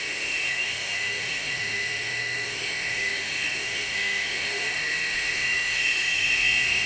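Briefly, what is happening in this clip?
DFD F103 mini RC helicopter, flown without its side turbines as a three-channel F101B, in flight: its small electric motors give a steady high whine whose pitch wavers slightly with the throttle, over a low rotor hum.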